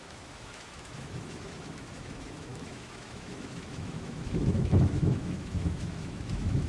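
Rushing muddy floodwater: a deep, rumbling noise that builds from about half a second in and turns loud about four seconds in.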